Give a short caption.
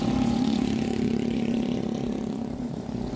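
An engine running with a steady hum over a wide hiss of road traffic noise.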